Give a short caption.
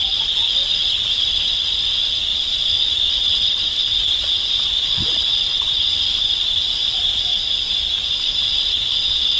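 Night insects chirping in a steady chorus.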